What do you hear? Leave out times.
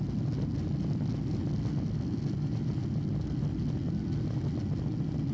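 Boeing 777-300ER's GE90 engines at takeoff thrust, heard from inside the cabin during the takeoff roll as a loud, steady, deep rumble.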